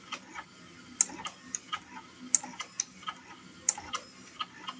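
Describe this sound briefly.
Sansui SE-9 Compu-Equalizer's motor-driven slider mechanism resetting all the graphic-EQ sliders to flat, with irregular light ticks and clicks as it moves along and pushes each slider into position.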